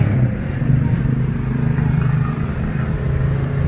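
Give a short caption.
Street traffic.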